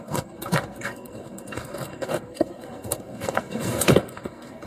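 A parcel being opened by hand: scattered rustles and clicks of the packaging being torn and handled, with two sharp clicks about four seconds in.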